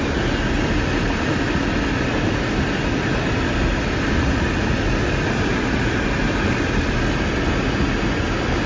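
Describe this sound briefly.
Blizzard wind blowing hard and steadily.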